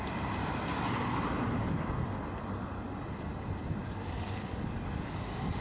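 Steady road traffic noise from passing cars, with wind rumbling on the microphone.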